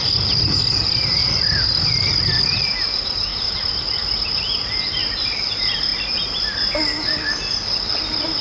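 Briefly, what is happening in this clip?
Meadow insects stridulating in a continuous high-pitched buzz.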